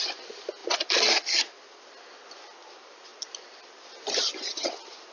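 A blade slitting the packing tape on a cardboard box, with a few short scratchy cuts and rasps. The loudest comes about a second in, and quieter handling rustles of the cardboard follow near the end.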